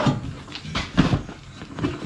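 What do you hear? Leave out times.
Hard plastic ATV body panels, the fender and a footwell panel, knocking, scraping and clacking against each other in short irregular bursts as they are pushed and worked into place by hand.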